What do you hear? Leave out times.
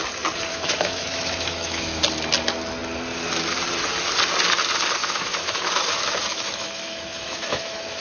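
Hart cordless stick vacuum running on carpet, its motor pitch shifting as the head is pushed back and forth. It sucks up fluff and hard debris, which rattle and click sharply through the head.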